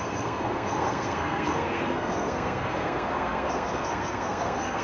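Outdoor city-park ambience: a steady hum of background noise with a few short bird chirps, one just after the start and one at the end, and faint high ticking calls.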